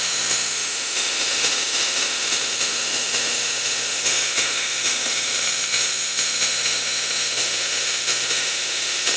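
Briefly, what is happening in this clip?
TIG welding arc: a steady hum with a few short sharp bursts and clicks.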